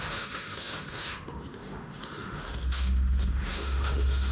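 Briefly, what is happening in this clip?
Close-up wet eating sounds: a mouthful of egg chow mein noodles being sucked in and chewed, with small clicks and squishes.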